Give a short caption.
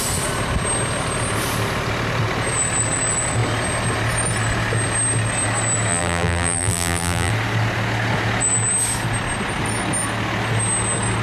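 Diesel fire engine running as it rolls slowly past: a steady low engine hum under a constant wash of noise, with a few short hisses.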